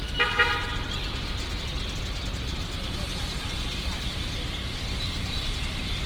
Traffic sound, in the park, Construction sound, Many sparrows
17 November, ~16:00